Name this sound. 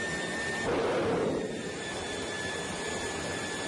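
turbocharger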